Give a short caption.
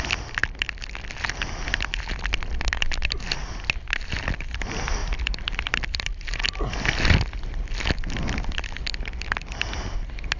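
Water splashing around a surfboard in choppy waves, with a steady crackle of rain and spray striking the camera. Now and then a sharper, louder splash stands out.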